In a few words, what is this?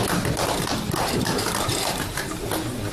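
clicks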